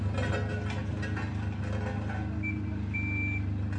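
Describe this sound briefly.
Dynapac tandem asphalt roller's diesel engine running steadily.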